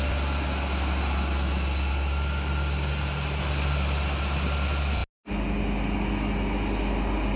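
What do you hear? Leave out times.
Case IH Axial-Flow 7120 combine harvester's diesel engine running steadily.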